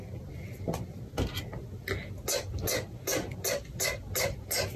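Soft, quick ticking, about three short clicks a second, starting about halfway through.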